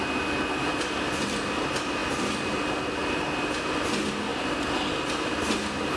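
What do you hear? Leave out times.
Automatic roll-to-roll film processing machines running: a steady mechanical whir with a couple of steady tones, and frequent sharp clicks and knocks.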